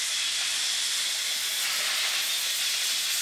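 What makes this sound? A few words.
compressed air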